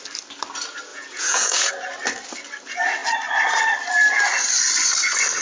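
A rooster crowing in one long call, starting about halfway through. A few sharp knocks come before it, the loudest a little under two seconds in.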